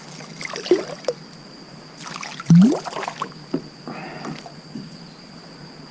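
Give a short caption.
A hooked catfish splashing and thrashing at the water's surface beside a kayak as it is reeled in: a string of short, sudden splashes.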